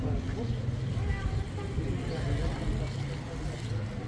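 People talking nearby, no single voice clear, over a steady low rumble.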